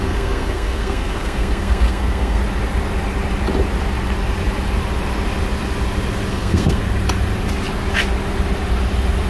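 Steady low engine hum from a car, with a few light clicks and one louder knock about six and a half seconds in.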